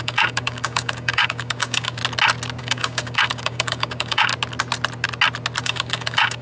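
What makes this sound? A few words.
keyboard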